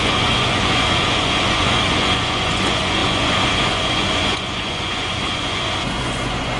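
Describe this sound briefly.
A steady engine running.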